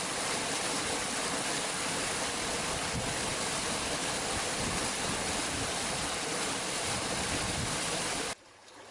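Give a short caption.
Toyota Camry driving slowly through shallow floodwater and debris on a washed-out road, with a heavy low rumble and a few short bird chirps.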